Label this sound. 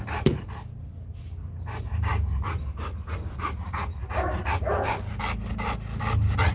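dog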